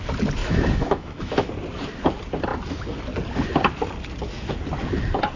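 Wet nylon gillnet being hauled by hand over the side of a small open fishing boat: irregular light knocks, drips and splashes as the mesh and its floats come out of the water and drop onto the deck, over a low rumble of wind and sea.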